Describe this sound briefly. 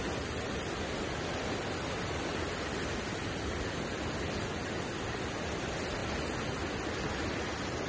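Waterfall: a steady, loud rush of falling water with no breaks.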